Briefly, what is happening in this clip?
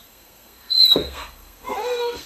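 Dog whining.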